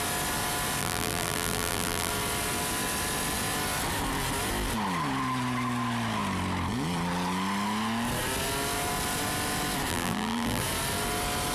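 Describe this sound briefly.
Straight-piped 1992 Ford Ranger engine revving hard up and down during a burnout, with tires squealing as they spin.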